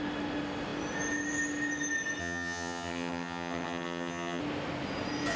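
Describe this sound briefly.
Chennai Metro train (Alstom Metropolis) arriving at a station.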